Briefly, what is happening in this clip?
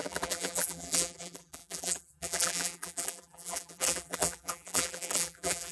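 Plastic and paper packaging of a Cry Babies doll capsule being crinkled and torn open: a busy, irregular run of crackles and sharp snaps.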